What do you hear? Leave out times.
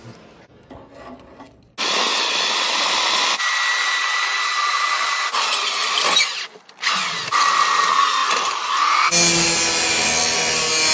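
Angle grinder with a cutting disc cutting sheet steel in long passes.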